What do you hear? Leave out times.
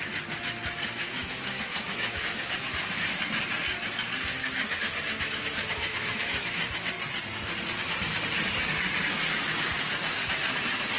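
Motorized LEGO toy trains running on plastic track: a fast, dense clicking of wheels over the rails with electric motors humming.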